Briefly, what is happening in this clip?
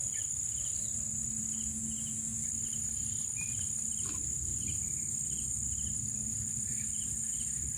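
Insect chorus: a steady high-pitched buzz.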